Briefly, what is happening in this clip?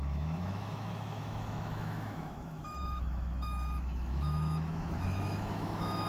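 Wheel loader's diesel engine running hard at steady high revs while it pushes soil.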